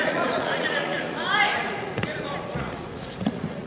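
Voices in a large sports hall, with one shout rising and falling about one and a half seconds in, and a couple of sharp knocks later on.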